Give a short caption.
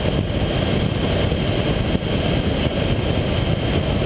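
Honda VFR800 motorcycle cruising at road speed: a steady rush of wind and road noise on a camera mounted low by the front wheel, with the engine running underneath.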